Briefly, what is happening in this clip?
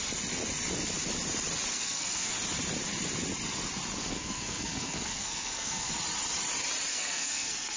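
Road traffic passing along a rain-wet street, with wind on the microphone.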